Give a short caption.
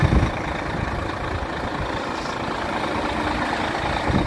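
Iveco Stralis 440S50 tractor unit's 500 hp six-cylinder diesel idling steadily.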